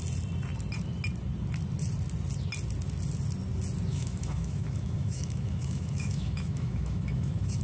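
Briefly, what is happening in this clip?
A metal utensil clinking and scraping against a cooking pan, in scattered light taps, over a steady low rumble.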